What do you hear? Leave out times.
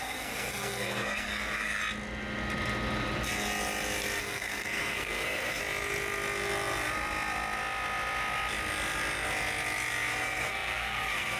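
Table saw running and cutting into fir boards while tenons are cut on the door rails, with a steady motor hum under the noise of the blade in the wood.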